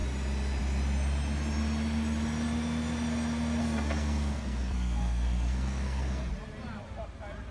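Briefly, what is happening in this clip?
Forklift engine running at raised revs with a high whine.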